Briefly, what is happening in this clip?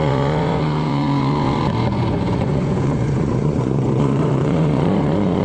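Racing lawnmower's engine under hard throttle.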